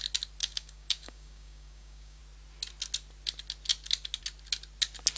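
Typing on a computer keyboard: quick runs of key clicks, broken by a pause of about a second and a half near the middle.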